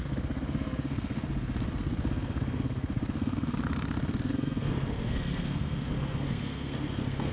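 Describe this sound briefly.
KTM enduro motorcycle engine running steadily under way, heard close from the rider's own bike.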